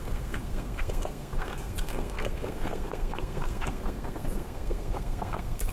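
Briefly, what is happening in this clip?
Close-up eating sounds: wet chewing, biting and crunching of spicy stir-fried squid and pork belly with glass noodles.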